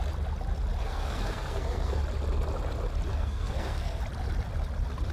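Wind buffeting the microphone with a steady low rumble, over small waves lapping and gurgling against shoreline rocks.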